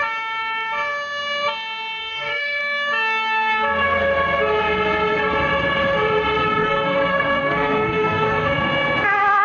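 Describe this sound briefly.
Dutch fire engines' two-tone sirens sounding on an emergency run, switching steadily between a high and a low pitch as they approach.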